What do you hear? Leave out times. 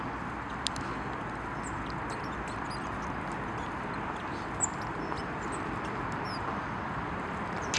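Small birds chirping faintly over a steady outdoor background.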